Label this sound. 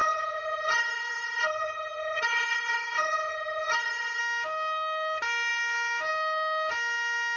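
police siren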